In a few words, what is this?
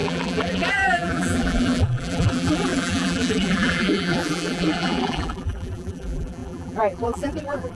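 chainsaw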